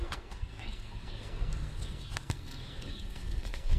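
Hooves of a young Missouri Fox Trotter filly clopping on concrete as she is led at a walk: scattered, irregular sharp strikes.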